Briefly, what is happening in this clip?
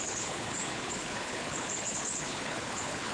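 Outdoor ambience.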